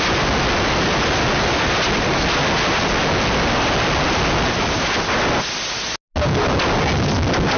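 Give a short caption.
Steady noise of a PATH subway car running, heard from inside the car, starting after a moment of silence.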